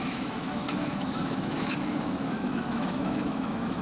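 Steady engine and tyre noise heard inside the cabin of a moving car, with a faint click about two seconds in.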